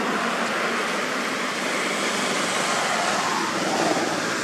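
Steady rushing outdoor background noise with no distinct events, swelling slightly about four seconds in.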